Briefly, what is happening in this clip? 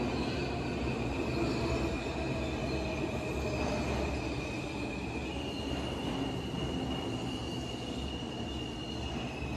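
New York City Subway R160 train running with a heavy rumble and long, steady, high-pitched wheel squeals that hold, break off and come back at a slightly different pitch.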